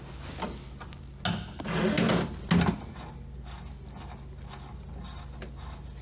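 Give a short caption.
Metal fittings and hand tools clinking and knocking as a compression fitting and ball valve are handled on a fuel tank.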